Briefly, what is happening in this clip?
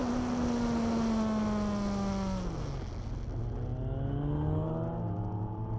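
Motorcycle engine running under way, its note climbing and falling repeatedly with throttle and gear changes, over steady wind rush.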